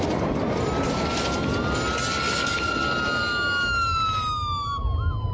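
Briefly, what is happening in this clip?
Emergency-vehicle siren.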